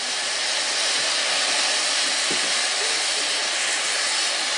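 Steady hiss of steam escaping from the standing LNER A3 Pacific steam locomotive 60103 Flying Scotsman, growing slightly louder about half a second in.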